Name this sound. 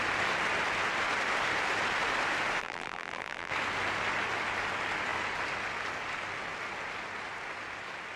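applause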